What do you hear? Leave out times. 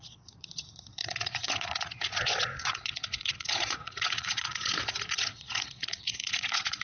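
The plastic wrapper of a 2022 Topps Heritage baseball card pack being torn open and crinkled.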